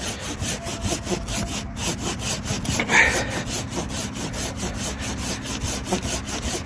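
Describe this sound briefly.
Folding hand saw cutting through fallen pine branches, rapid back-and-forth strokes rasping through the wood, with brief breaks where the cutting stops and restarts.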